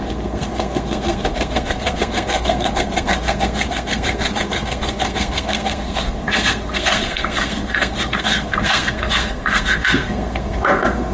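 A fine-mesh sieve shaken over a glass bowl, sifting flour and cocoa powder: a fast, even run of faint ticks, then louder irregular taps from about five and a half seconds in, and one sharp knock near the end.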